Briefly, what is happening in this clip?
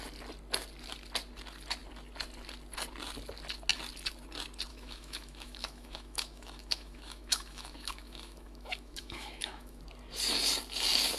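Close-miked chewing and slurping of stir-fried noodles: a steady run of small wet crunching and smacking clicks.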